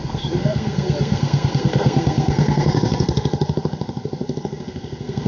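A passing vehicle engine with a rapid, even throb that grows louder to a peak about two and a half seconds in and then fades away, with faint voices underneath.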